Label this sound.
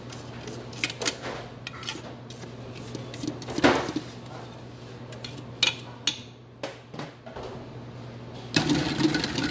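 stand mixer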